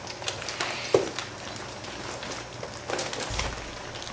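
Puppies lapping and smacking at wet puppy mush in their bowls, a soft continuous patter of wet licks and small clicks. One short squeak sounds about a second in.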